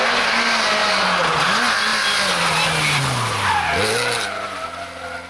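Two-litre class rally car at full stage speed, its engine note falling steadily as it comes through, with a quick dip and rise in pitch about three and a half seconds in, like a downshift blip, then fading. Tyre noise and squeal run under the engine.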